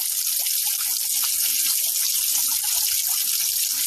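A thin stream of water trickling down a rock face and splashing into a small pool, a steady splashing hiss dotted with quick little drips and plinks.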